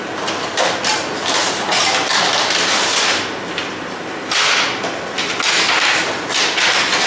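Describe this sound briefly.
Plastic clacks and rattles from the automatic document feeder of a Kyocera KM-C2525E copier as its covers and levers are opened to clear a paper jam, with paper rustling as the jammed sheet is pulled out.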